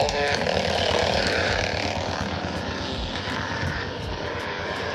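Traditional animal-driven wooden mustard oil mill (ghani) at work: the wooden pestle grinding mustard seed in the wooden mortar with a steady grinding noise that swells and fades.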